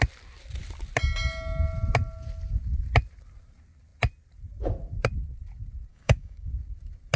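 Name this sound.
pickaxe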